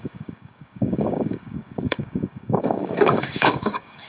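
Handling noise as a phone or camera is picked up: knocks, clicks and rubbing right on the microphone, loudest near the end, after a few footsteps on asphalt.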